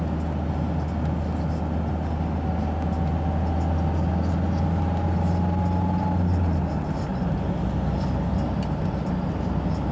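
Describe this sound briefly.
Car engine and tyre noise heard from inside the cabin while driving, the engine note rising slowly as the car gains speed.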